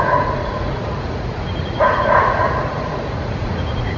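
A dog barking, once at the very start and again about two seconds in.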